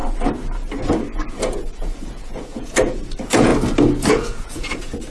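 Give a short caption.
Scattered clicks, knocks and rustles of needle-nose pliers and rubber tubing being worked inside the open metal cabinet of a tankless water heater, as a hose is fitted onto a new condensate neutralizer.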